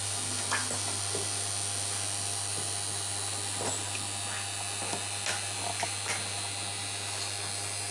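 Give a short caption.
Home-built punched card reader, made of metal construction-kit parts, running with a steady electric hum and motor buzz, overlaid by scattered small mechanical clicks and a few sharper ticks.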